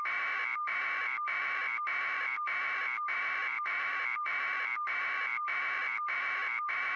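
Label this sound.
buzz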